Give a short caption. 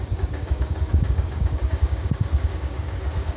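Robot vacuum cleaner running, its motor humming steadily as it drives onto an elevator platform, with a few short knocks along the way.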